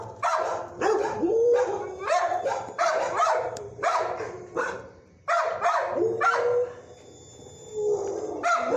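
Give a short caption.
Shelter dogs barking over and over in quick runs, mixed with short howling notes that rise and fall, in a hard-walled kennel.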